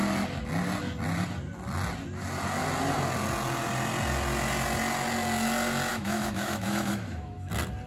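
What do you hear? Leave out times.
A monster truck's engine revving up and down again and again as the truck drives and turns through mud, with the pitch climbing and falling with each burst of throttle.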